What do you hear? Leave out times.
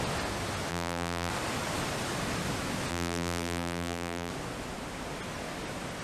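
Ocean surf breaking.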